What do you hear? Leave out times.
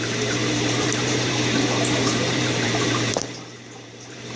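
Saltwater reef aquarium's water circulation: a steady rush of moving water with a constant low pump hum.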